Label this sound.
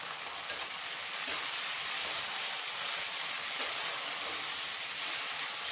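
frying food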